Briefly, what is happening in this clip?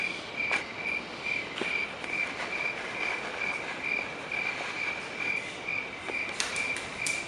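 Crickets chirping in a steady, evenly pulsed high trill.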